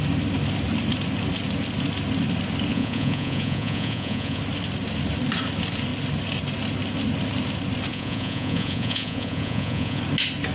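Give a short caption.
Pieces of textured soy protein sizzling steadily as they fry in a pan, with a few sharp clicks as a metal spoon knocks against the pan while turning them.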